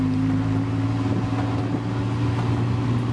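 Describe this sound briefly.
Tuk-tuk engine running under way, heard from the passenger seat. Its note holds steady for long stretches.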